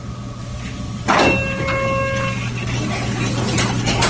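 Hydraulic elevator landing doors opening: a sharp clunk about a second in, a brief ringing tone, then the doors sliding, over a low steady hum.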